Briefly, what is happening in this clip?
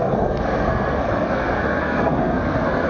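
Steady engine noise with a rushing hiss, running evenly without rising or falling.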